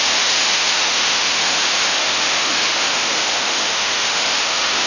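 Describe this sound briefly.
A steady, loud, high hiss of noise with no breaks or distinct events.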